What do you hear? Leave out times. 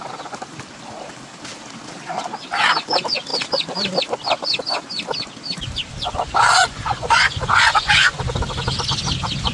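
Chickens clucking.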